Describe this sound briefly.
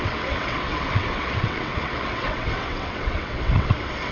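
Whitewater rushing steadily around a kayak running the rapids of an artificial whitewater course.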